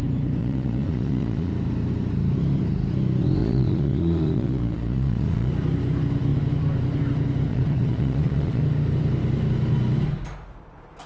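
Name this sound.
motorcycle engine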